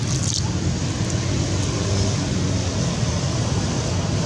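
Steady low rumbling background noise, with a brief high chirp or squeak about half a second in.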